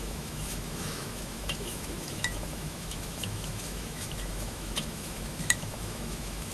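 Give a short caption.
Fly-tying bobbin and thread wrapped around the head of a fly held in a vise, giving a few scattered faint clicks over a low steady hum.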